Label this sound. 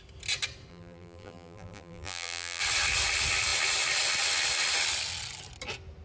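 cordless ratchet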